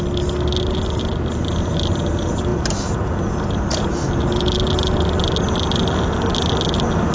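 Car cabin noise while driving on a snowy road: steady engine and tyre rumble, with a high buzz that cuts in and out.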